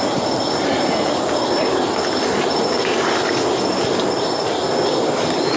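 Rainforest insects calling: a steady high-pitched drone, with a second insect's short chirp repeating in a regular rhythm about twice a second.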